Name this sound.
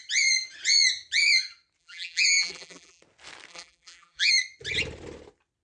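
parrot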